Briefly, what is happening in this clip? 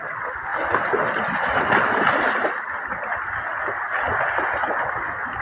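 Shallow river running over stones, with dogs splashing through the water.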